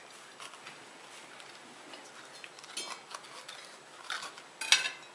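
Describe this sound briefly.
A knife cutting out the core and seeds of a green sweet pepper, with scattered clicks and scrapes of the blade and hands against a ceramic plate.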